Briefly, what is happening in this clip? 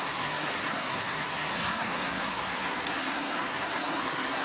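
A steady low engine hum, like a vehicle idling.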